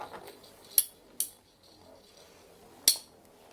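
Two Metal Fight Beyblade tops, Cyclone Herculeo and Thermal Lacerta, clashing while they spin in a plastic stadium. They give a string of sharp metallic clinks, the loudest right at the start, about a second in, and about three seconds in.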